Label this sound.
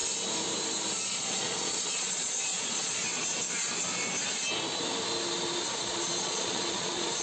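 table saw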